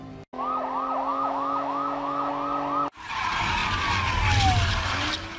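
Police car siren, a rapid up-and-down yelp about three times a second over steady held tones, cutting off abruptly about two and a half seconds in. It gives way to a car going by, a low engine rumble and a rushing sound with a falling tone, loudest near the end.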